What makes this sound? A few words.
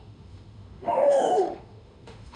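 lynx kitten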